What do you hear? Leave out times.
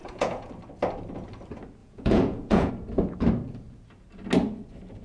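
Tumble dryer casing panels being refitted: about a dozen irregular knocks and thunks as the metal side panel and the top panel are set and pushed into place.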